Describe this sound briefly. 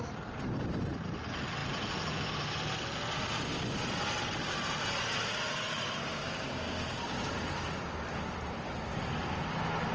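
Buses driving past and pulling away: the engines run with tyre noise, and there is a hiss of air brakes.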